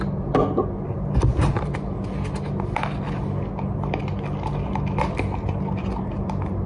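Wooden stick stirring slime in a plastic cup, knocking against the sides in a few scattered sharp clicks, over a steady low hum.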